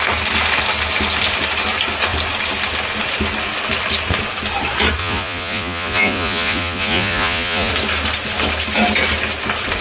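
Sliced onions sizzling as they land in hot oil in a kadai, loudest at first and then settling into a steady fry. A metal spatula stirs them, with scattered sharp clicks and scrapes against the pan.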